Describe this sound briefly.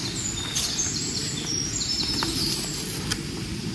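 Spade scraping and knocking faintly in loose soil as a trench is dug, over a steady low rumble.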